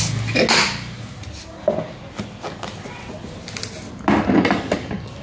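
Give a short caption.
Crinkling and rustling of a small packet being handled and torn open over a stainless steel grinder jar, with a few sharp knocks.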